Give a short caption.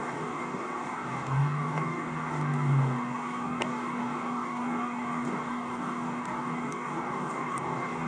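Underwater recording: the steady hum of a boat's engine carried through the water, with faint scattered clicks.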